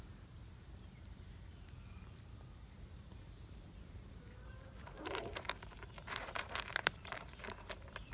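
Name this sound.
cat eating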